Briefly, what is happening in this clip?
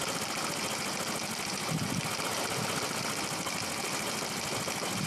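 Honda C70's single-cylinder four-stroke engine idling roughly, with a few uneven low knocks mixed into the steady running.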